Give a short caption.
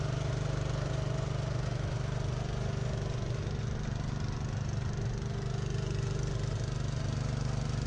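Small single-cylinder engine of a Golden Horn 650X walk-behind tiller-ridger running steadily under load, its rotary tines churning the soil and throwing it onto the crop rows.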